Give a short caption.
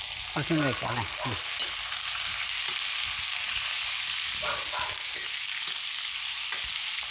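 Chopped onions and green chillies sizzling as they fry in sunflower oil in a black iron kadai, with a metal spoon scraping against the pan as they are stirred.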